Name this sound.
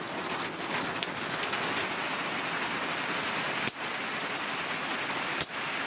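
hammer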